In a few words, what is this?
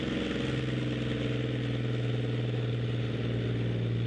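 tank engine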